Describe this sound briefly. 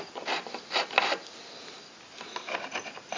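Hand scraper scraping old glue off wooden chair joints.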